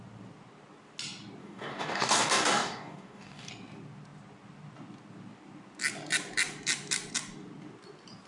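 Small plastic doll accessories being handled and set down: a loud rustle of handling about one and a half to two and a half seconds in, then a quick run of about six light plastic clicks.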